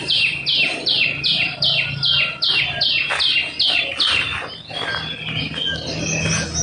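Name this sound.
rooster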